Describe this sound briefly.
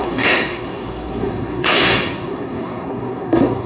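A few short clicks and knocks from hands working at a household sewing machine's needle and presser foot.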